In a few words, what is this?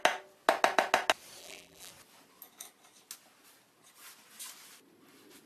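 drill press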